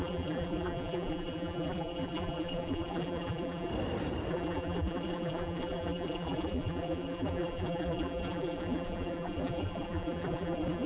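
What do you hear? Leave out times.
A pair of English Electric Class 20 diesel locomotives, with their eight-cylinder English Electric engines, running hard while hauling a train.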